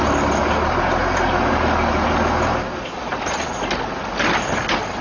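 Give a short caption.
Loaded flatbed truck manoeuvring in reverse, its engine running and rising in two spells.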